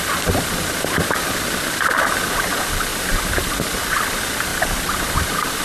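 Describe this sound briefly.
Kayak paddle strokes in choppy sea water: short splashes and drips over a steady wash of water.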